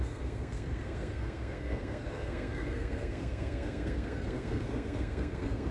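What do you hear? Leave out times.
Freight train of double-stack container well cars rolling past.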